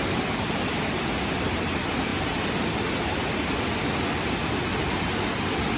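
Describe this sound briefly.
Steady rush of a waterfall, white water cascading down a rock channel into a pool.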